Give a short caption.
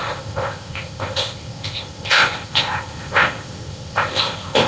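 Scattered knocks and clunks of hand work under a car: tools and parts bumping against metal.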